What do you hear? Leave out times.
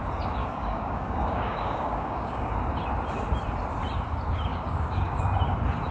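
Outdoor ambience: a steady low rumble and hiss.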